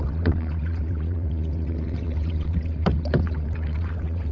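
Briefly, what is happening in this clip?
Kayak moving across choppy river water.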